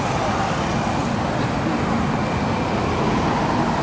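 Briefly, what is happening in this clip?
Steady engine noise of motor vehicles running, with little change in level.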